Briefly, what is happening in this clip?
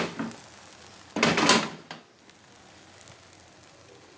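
Metal clattering of a rectangular non-stick frying pan and metal spatula while a thin egg crepe cooks.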